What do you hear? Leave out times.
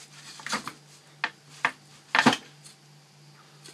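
Knocks and clatter from a wooden speaker baffle board and a sheet of paper being handled: a run of sharp knocks.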